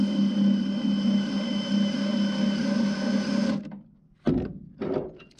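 DeWalt cordless drill running steadily at speed, driving a speed binder's worm gear to run the binder out and slacken the chain. It stops about three and a half seconds in, followed by a few sharp metal clanks from the chain hook and binder hardware being handled.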